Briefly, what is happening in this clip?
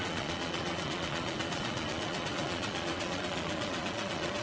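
A4 paper sheeting and ream-wrapping machine running: a steady, fast mechanical clatter over a continuous hum, with a few sharper clicks.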